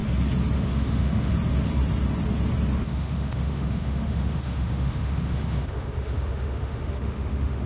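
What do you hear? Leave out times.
Steady low rumble of background noise.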